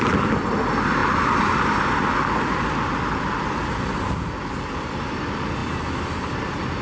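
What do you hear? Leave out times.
Steady outdoor vehicle noise.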